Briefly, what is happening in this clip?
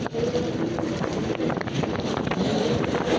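Jet ski engines running out on the water, their pitch rising and falling as the riders throttle up and back. Wind buffets the microphone.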